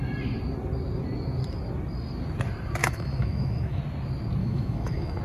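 Insects chirping in an even rhythm, about two short chirps a second, over a steady low rumble, with one sharp click about three seconds in.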